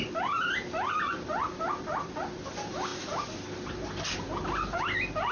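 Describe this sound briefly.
Abyssinian guinea pig wheeking.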